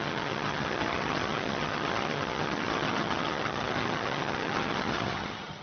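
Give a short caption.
Heavy rain pouring down in a steady, loud hiss.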